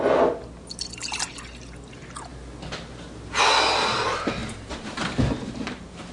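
Water running or splashing for about a second, about three and a half seconds in, amid small knocks and clinks of handling.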